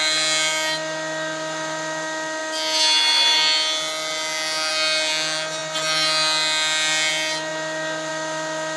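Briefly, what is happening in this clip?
A jointer-planer runs with a steady whine while blocks of pine are fed across its spinning cutterhead.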